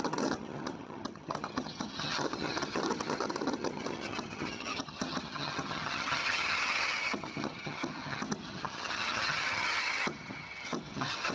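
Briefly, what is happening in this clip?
Luigi Di Matteo aerial fireworks display: rapid shell bursts, many bangs in quick succession.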